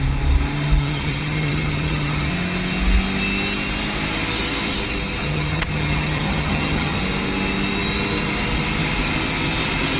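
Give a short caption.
Stock turbocharged 2.0-litre four-cylinder engine of a Mitsubishi Lancer Evo Tommi Mäkinen RS, heard from inside the cabin while lapping a circuit.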